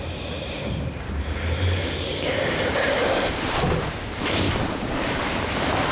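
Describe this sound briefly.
A young woman breathing heavily and sighing, a few breaths in a row.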